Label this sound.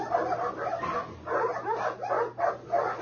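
dog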